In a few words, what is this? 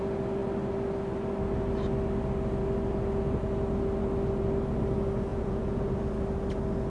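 ferry engine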